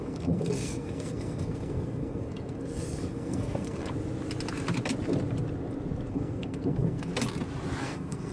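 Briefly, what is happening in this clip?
Rollover car wash gantry running, heard from inside the car: a steady motor hum with scattered clicks and knocks.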